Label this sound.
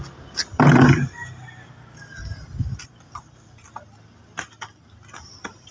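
metal handling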